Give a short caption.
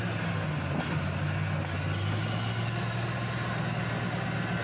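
Crawler bulldozer's diesel engine running steadily under load as it pushes mud through a shallow river.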